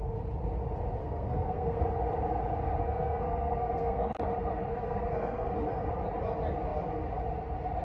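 Dubai Metro train running at steady speed, heard from inside the carriage: a continuous low rumble with a steady hum over it, and one brief click about halfway through.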